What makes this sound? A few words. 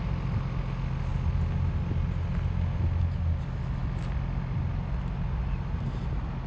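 diesel engine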